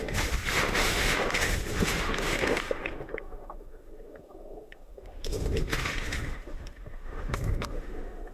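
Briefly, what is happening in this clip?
A cliff jumper plunging into a lake, heard through a handheld GoPro.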